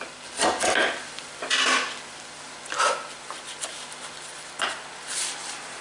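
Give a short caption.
Wood chisel chopping and paring into a solid Blackwood and Jarrah hardwood block to enlarge a hole.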